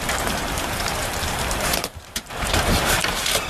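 Steady patter of rain, with a few sharp knocks about one and a half and two and a half seconds in.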